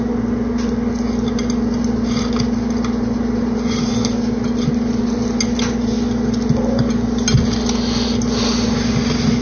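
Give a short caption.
Hands rubbing and pressing dry seasoning onto a raw pot roast on a plate: scattered soft pats, rustles and light taps against the plate, over a steady low hum.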